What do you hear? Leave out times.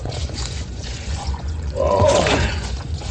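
Water splashing and trickling in a fish cooler as a crevalle jack is put in with the catch.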